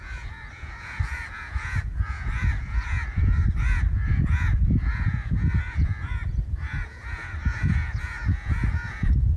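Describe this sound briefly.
Crows cawing over and over.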